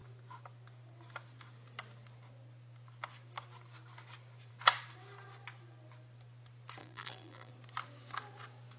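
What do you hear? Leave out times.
Scattered plastic clicks and knocks from a handheld portable thermal printer as its paper cover and battery pack are handled.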